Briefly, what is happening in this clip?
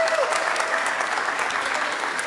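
Audience applauding steadily.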